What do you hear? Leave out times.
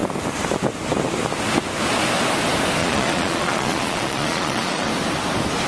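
Ocean surf breaking and washing over shoreline rocks.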